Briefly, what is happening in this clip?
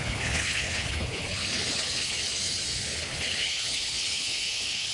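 Train passing at speed: a steady, loud rushing noise of wheels on rails and moving air.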